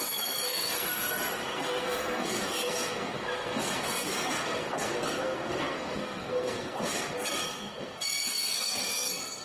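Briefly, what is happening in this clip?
Freight train of container wagons behind a DD51 diesel locomotive rolling past, its steel wheels squealing on the rails in shifting high tones, with clicks and knocks from the wheels over rail joints.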